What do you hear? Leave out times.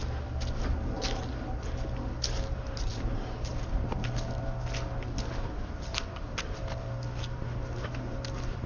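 Footsteps of a person walking along a trail, irregular steps over a steady low rumble.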